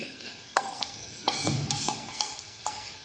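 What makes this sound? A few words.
frying food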